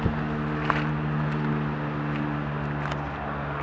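Steady low hum of a running vehicle engine, with a single knock about a third of a second in.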